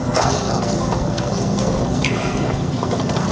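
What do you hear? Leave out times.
Fishing boat's engine running steadily, with a few sharp knocks from a plastic fish basket and water sloshing as the catch is rinsed in seawater.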